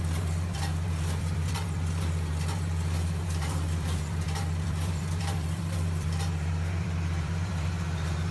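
Tractor engine running steadily while driving a New Holland small square baler, with a sharp click about once a second from the baler; the sound fades out near the end.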